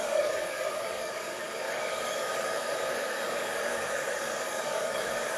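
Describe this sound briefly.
Handheld hair dryer running steadily, blowing wet acrylic paint outward across a canvas, with a faint steady motor whine in its rushing air.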